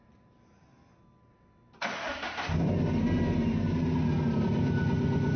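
2016 Subaru WRX STI's turbocharged 2.5-litre flat-four (EJ257) cranked by the starter about one and a half seconds in, catching in under a second and settling into a loud, steady idle.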